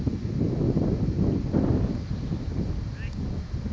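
Wind buffeting the camera microphone: a steady, loud rumble, with a couple of short high chirps, one at the start and one about three seconds in.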